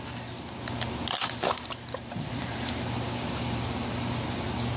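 Plastic deli cup being handled and its lid pried off: a few sharp plastic clicks and crackles about a second in. After that a steady low hum.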